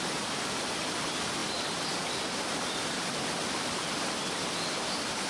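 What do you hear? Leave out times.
Shallow mountain stream running over stones: a steady rushing of water.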